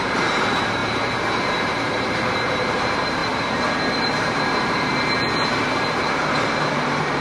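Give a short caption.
Fiber opening and recycling production line running: a steady, dense machine noise with a thin high whine over it.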